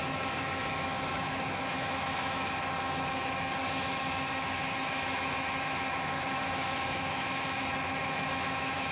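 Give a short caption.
Airbus A320 jet engines running at taxi power as the airliner rolls slowly.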